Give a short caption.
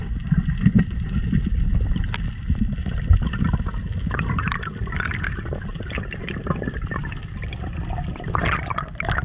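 Underwater sound through a dive camera: water rushing and gurgling around a swimming spearfisher, in uneven surges.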